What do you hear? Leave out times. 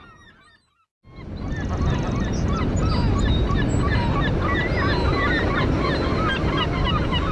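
Gull colony calling.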